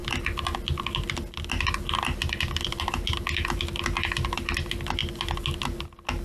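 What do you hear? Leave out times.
Continuous typing on a custom 60% mechanical keyboard in a wooden case, fitted with lubed Gateron Yellow linear switches and PBT Cherry-profile keycaps: a dense stream of rapid keystrokes.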